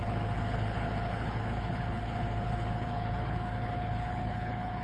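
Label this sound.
tractor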